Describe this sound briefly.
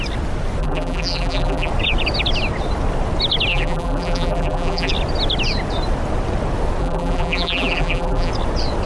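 Small songbirds calling: many short, high chirps and call notes in quick clusters, over a steady low background rush.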